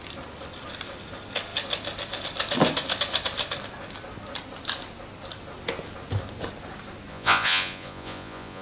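A rapid run of light ticks, about nine a second for two seconds, as an instant-coffee sachet is shaken and tapped out into a plastic blender jug. A few scattered clicks follow, then a louder sharp plastic pop near the end as the lid is pulled off a tin of Nesquik.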